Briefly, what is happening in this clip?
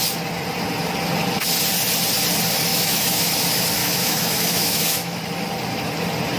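Gravity-feed spray gun spraying clear coat onto a motorbike fairing panel, its air hiss starting and stopping with the trigger in several passes.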